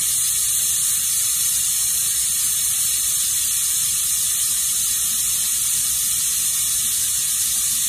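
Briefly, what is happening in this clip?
Compressed air hissing steadily through an EASYBERG pneumatic oil extractor as it pulls vacuum to draw engine oil into its tank.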